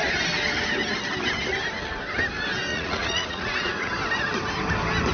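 A large flock of laughing gulls calling in a feeding frenzy, many short arched calls overlapping continuously.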